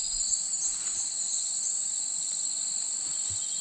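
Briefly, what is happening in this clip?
Steady outdoor insect chorus, a continuous high-pitched drone that does not change.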